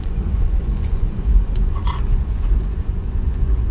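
Steady low rumble of a car driving, heard inside the cabin: engine and road noise, starting abruptly just after the start.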